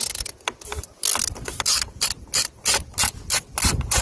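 Ratchet with a 32 mm socket clicking in a quick, even run of strokes, about four or five a second, as it undoes the screw-on oil filter housing cap on an Audi A4 2.0 diesel engine.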